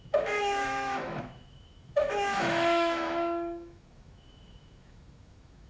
Mladinska, Maribor, Slovenia - late night creaky lullaby for cricket/11/part 2
cricket outside, exercising creaking with wooden doors inside